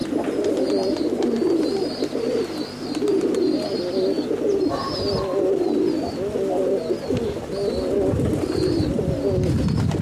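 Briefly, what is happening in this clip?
Domestic pigeons cooing over and over in a low, pulsing chorus, with a thin high chirping above it for much of the time.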